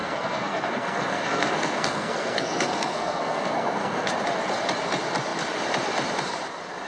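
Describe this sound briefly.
Southern Pacific Daylight streamlined passenger cars rolling past at speed.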